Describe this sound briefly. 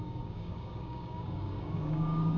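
Motorboat engine accelerating to pull a wakeboarder up.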